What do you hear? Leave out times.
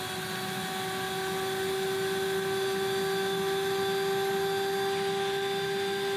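Canister vacuum cleaner running with its hose nozzle pressed on the valve of a vacuum storage bag, sucking the air out of the bag of bedding.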